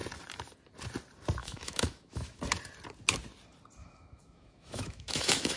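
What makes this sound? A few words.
paper rustling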